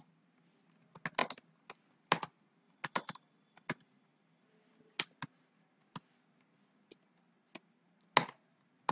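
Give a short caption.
Computer keyboard being typed on in slow, irregular keystrokes with short pauses between them.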